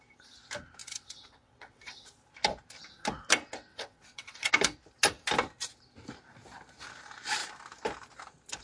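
Irregular metallic clanks and clicks of hand tools, sockets and a ratchet being handled and fitted against a Ford 5.0 V8's cylinder head while its head bolts are being removed.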